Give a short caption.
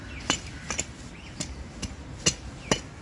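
A hand tool digging into hard, dry, stony soil.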